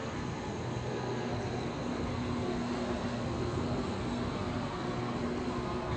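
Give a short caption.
Bangkok Yellow Line monorail train pulling into an elevated station and slowing along the platform. Its electric drive gives a steady hum of a few tones over a rumble of its rubber tyres on the guideway.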